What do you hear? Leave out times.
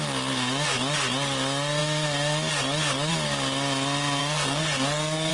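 Petrol chainsaw running under load, cutting lengthwise along a log; the engine note keeps wavering up and down as the chain bites into the wood and recovers.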